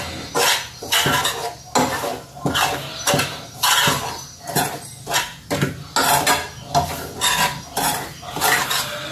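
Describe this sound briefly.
Steel spoon stirring and scraping dry powdered rice-and-flour mix around a metal frying pan in quick repeated strokes while it dry-roasts on the stove.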